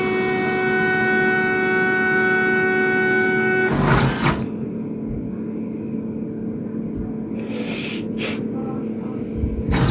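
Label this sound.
printer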